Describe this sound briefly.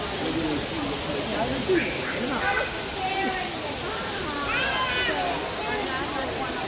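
Scattered chatter of other visitors at a distance over a steady rushing hiss of background noise.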